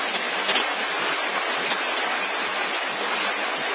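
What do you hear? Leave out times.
A take-away box forming machine running: a steady mechanical noise with faint clicks now and then.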